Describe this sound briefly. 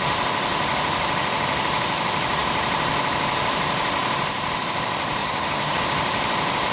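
Compressed-air siphon-cup spray gun hissing steadily as it sprays finish onto wood.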